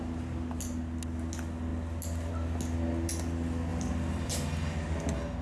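Hard-soled dress shoes walking on a concrete floor: sharp footstep clicks about every half second to second, over a steady low hum.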